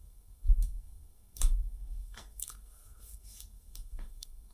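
Computer mouse clicks while working on screen: about half a dozen sharp clicks spread out, the two loudest, about two-thirds of a second and one and a half seconds in, with a dull knock on the desk.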